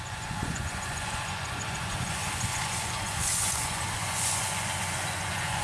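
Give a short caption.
Rice combine harvester's engine running steadily as it cuts the paddy.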